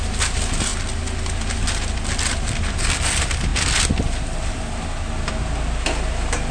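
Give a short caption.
Steady low machinery rumble of a food-truck kitchen. Over it, a brown paper takeout bag crinkles and rustles as it is folded and handled.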